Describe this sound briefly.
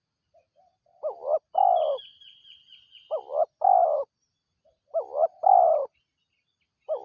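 Spotted dove (tekukur) cooing steadily.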